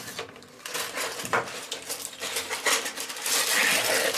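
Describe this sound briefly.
A cardboard Lego Technic box being opened and shaken out: plastic bags of Lego pieces rattle and clatter, with crinkling plastic and cardboard handling, in irregular clicks and rustles.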